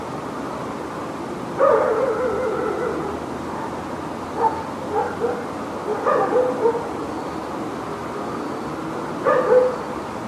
outside night ambience